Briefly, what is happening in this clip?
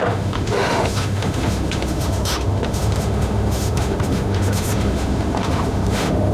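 Pen scratching on paper in short irregular strokes as a vote slip is written, over a faint steady hum.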